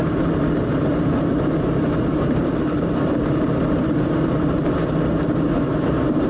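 An old Chevrolet truck's engine running steadily with an even hum. A sudden loud, hissing burst cuts in near the end.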